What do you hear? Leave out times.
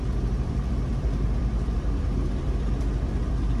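Steady engine and road noise of a car heard from inside the cabin while driving on a snow-covered road.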